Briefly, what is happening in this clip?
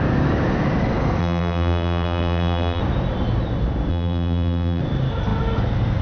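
Yamaha R15M motorcycle ridden through road traffic: a steady low engine and road rumble.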